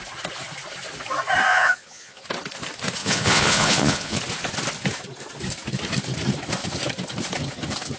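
Dry bamboo-shoot husks tipped out of a large woven bamboo tray, a loud rustling clatter about three and a half seconds in, then scattered light rustling as they land. A chicken clucks briefly shortly before.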